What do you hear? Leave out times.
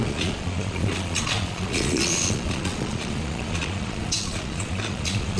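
Close-miked chewing and lip-smacking of a spicy salmon and papaya salad, with many short wet mouth clicks and a few longer wet, hissy slurps. A steady low hum runs underneath.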